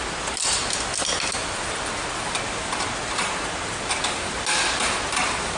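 Scattered sharp little clicks and taps from handling a screwdriver, wires and a resistor at the plastic screw terminals of a fire alarm horn strobe's mounting base. There is a quick cluster about half a second in, a few lone clicks, and another group near the end.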